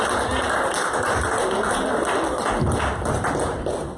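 A small group clapping hands, the claps thinning out and dying away near the end.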